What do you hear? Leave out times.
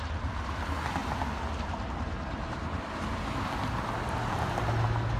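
Diesel locomotives running past with a steady low rumble.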